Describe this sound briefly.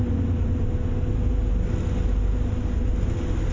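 A moving bus heard from on board.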